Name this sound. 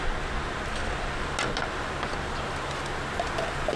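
ambient noise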